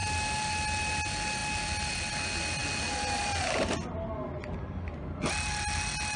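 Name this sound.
air screwdriver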